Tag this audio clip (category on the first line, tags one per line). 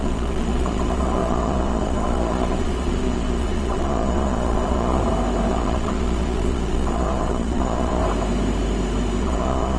Sound effects > Other mechanisms, engines, machines
Machine
low-frequency
Working
refrigerator